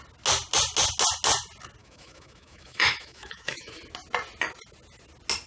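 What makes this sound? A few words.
hammer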